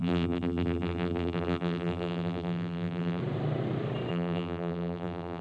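Street traffic noise, with the engines of cars, a jeepney and motorcycles running close by in slow traffic.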